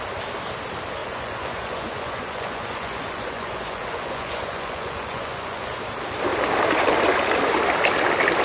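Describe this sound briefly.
Steady high insect buzzing.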